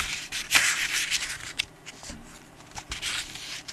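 Paper rustling from the pages of a book being handled, with one louder swish about a second in, a fainter one later, and a few small clicks and taps.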